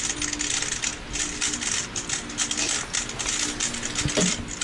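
Plastic 3x3 speedcube being handled and turned in the hands, giving a rapid, irregular run of light clicks.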